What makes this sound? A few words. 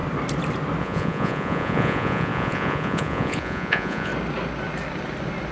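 machine hum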